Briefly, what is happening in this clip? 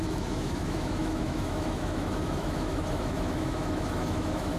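Steady drone of a trawler's engine and deck machinery, mixed with the wet rush of a large catch of fish pouring from the net into the hopper.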